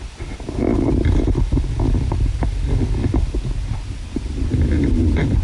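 Muffled underwater sound heard through a camera housing at depth: a steady low rumble of water moving around the divers, with scattered small clicks and knocks as they handle the dive line and kick their fins.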